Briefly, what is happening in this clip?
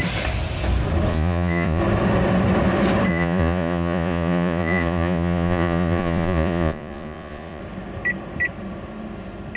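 Nissan Dayz kei car's three-cylinder engine started with the push button and running steadily, heard inside the cabin.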